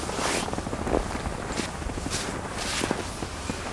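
Footsteps crunching through snow, coming irregularly about every half second.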